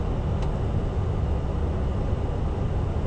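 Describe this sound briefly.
Steady cockpit noise of an Airbus A320 in flight: a dense, even rumble of airflow and engines with no change in level, with brief voices heard a few times over it.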